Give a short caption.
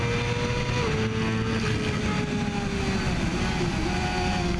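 2013 Kawasaki ZX-6R inline-four sportbike engine heard from on board at track speed with wind rush.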